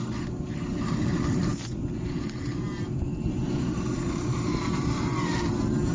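Rotary power carver spinning a tungsten carbide bur, one made for aluminium, as it cuts into hard western yew: a steady motor sound with the rasp of the cut. A higher wavering tone joins in about four and a half seconds in.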